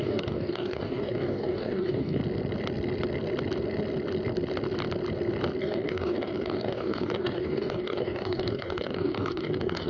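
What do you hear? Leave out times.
Wind rushing over the microphone of a camera on a moving mountain bike, with a constant spatter of small rattles and knocks as the bike jolts over a bumpy grass track.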